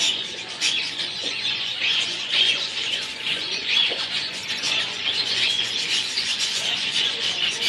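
A mixed flock of caged finches, mostly Gouldian finches, chirping continuously with many short, high calls overlapping.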